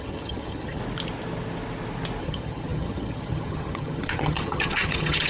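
A plastic ration pouch holding biscuits and water crinkling and crunching as it is squeezed and kneaded by hand, a run of sharp crackles starting about four seconds in.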